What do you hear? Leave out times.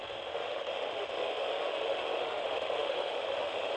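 Static hiss from a Midland NOAA weather radio's speaker, tuned to a weather band channel with no clear voice coming through.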